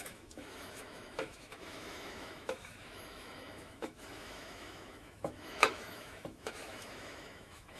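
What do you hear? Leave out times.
Rubbing and rustling of a large vinyl decal sheet being handled, with several sharp clicks and crinkles. Slow, close breathing is heard through it.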